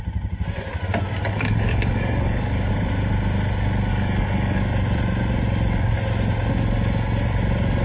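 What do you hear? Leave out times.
Suzuki ATV engine running steadily while the quad is winched through deep snow.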